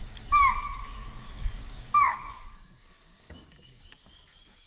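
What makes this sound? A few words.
deer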